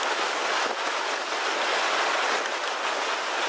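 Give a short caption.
Strong wind rushing across the microphone: a loud, steady noise that rises and falls a little with the gusts.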